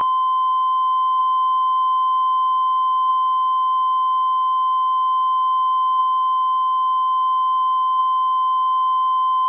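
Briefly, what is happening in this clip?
Steady 1 kHz reference tone, one continuous unchanging pitch at an even level: the audio line-up tone recorded with colour bars at the head of a broadcast video tape, used for setting audio levels.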